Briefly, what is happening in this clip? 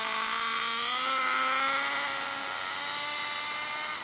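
Traxxas Jato 3.3 RC truck's TRX 3.3 two-stroke nitro engine revving up and down as it is driven fast, its pitch rising and falling with the throttle.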